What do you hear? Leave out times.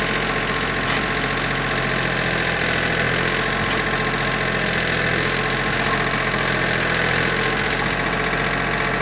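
Compact tractor's engine running steadily while its front-loader pallet forks carry a log onto the sawmill bed.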